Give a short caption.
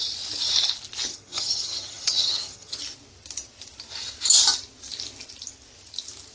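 Hands kneading and squeezing a soft dough in a stainless steel bowl: irregular wet squelching and scraping.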